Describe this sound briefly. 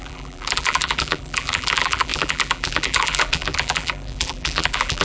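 AKKO MX300 TKL mechanical keyboard with Akko's own blue clicky switches being typed on continuously, close to the microphone: a fast, dense run of clicky keystrokes with a few short pauses. The sound is not too loud for blue switches.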